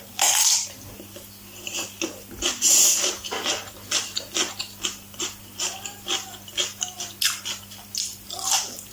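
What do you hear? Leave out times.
Close-up chewing of stir-fried instant noodles.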